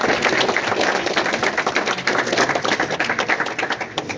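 Audience applauding: dense, steady clapping that drops away sharply at the very end.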